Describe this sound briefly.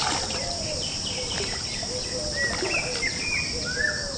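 Outdoor riverside sound: a steady high drone of insects with birds chirping in short bursts, and water sloshing as a person wades into a river.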